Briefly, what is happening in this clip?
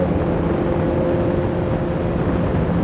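Lamborghini Diablo SE30's 5.7-litre V12 pulling under way, heard from just above the engine cover over road and wind noise. Its note climbs and falls again several times.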